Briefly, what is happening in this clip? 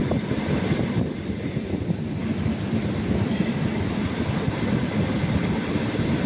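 ER2K electric multiple unit running at speed, heard from on board: steady running noise of wheels on rail, alongside another electric train on the next track.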